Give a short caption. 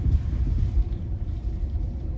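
Car driving, heard from inside the cabin.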